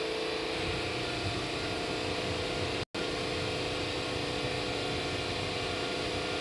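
Industrial machinery running steadily: a constant multi-tone hum over a continuous hiss, broken by a split-second total dropout about two and a half seconds in.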